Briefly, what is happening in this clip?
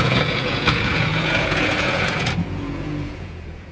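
OO-gauge model railbus (a Dapol railbus kit body on a Lima Plymouth shunter chassis) running past on the layout.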